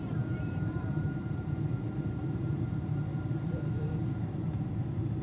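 Steady airliner cabin noise on approach to landing: a loud, even rumble of engines and airflow, with a thin steady whine that stops about four seconds in.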